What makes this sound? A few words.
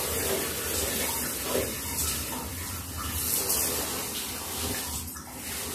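water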